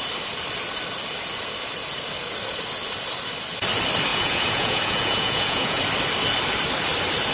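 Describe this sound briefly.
Horizontal band sawmill cutting lengthwise through a large log: a steady hiss and whir of the blade running through the wood.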